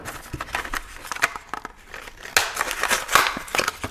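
A plastic blister pack of markers being opened by hand: plastic crinkling and crackling, with two sharp snaps in the second half as the pack gives way.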